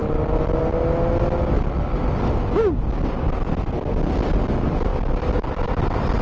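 Wind rush and engine of a Yamaha motor scooter running at cruising speed, recorded from the moving scooter. A steady whine holds for the first second and a half or so, and a short rising-and-falling chirp comes about three seconds in.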